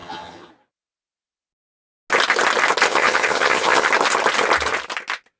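A burst of applause-like clapping that starts about two seconds in, lasts about three seconds and cuts off suddenly, after a second of silence.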